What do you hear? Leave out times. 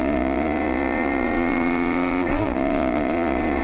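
Triumph Street Triple R 675's inline three-cylinder engine, breathing through an SP Engineering aftermarket exhaust packed with wadding, heard from onboard at track speed.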